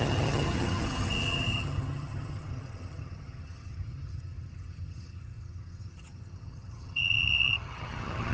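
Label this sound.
truck engine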